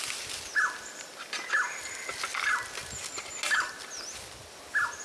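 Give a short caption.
Birds calling in short repeated notes and chirps while a plastic bag rustles as it is handled.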